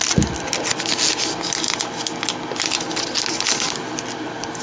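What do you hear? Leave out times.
Scissors snipping open a foil trading-card booster pack, with the foil wrapper crinkling and rustling and the cards being handled.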